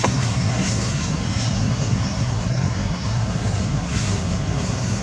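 Steady low outdoor rumble with a fainter hiss above it and a single sharp click about half a second in; the sound cuts out abruptly for a moment near the end.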